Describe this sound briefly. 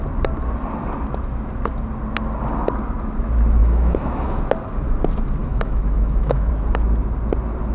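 Car cabin noise picked up by a dashcam.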